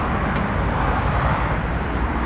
Śródmieście, Gdańsk, Polska - Rattle
A sheet of plexi glass rattling to the passing by cars.